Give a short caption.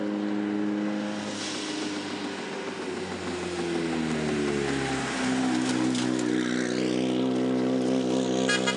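Rally car engines revving hard on a special stage, pitch climbing and dropping as the drivers change gear and lift off, one car after another.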